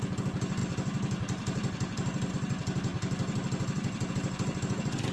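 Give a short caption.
Go-kart's small four-stroke engine running steadily.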